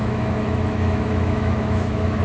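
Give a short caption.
Old GE microwave oven running: a steady hum from the running oven. It runs with its normal sound but does not heat.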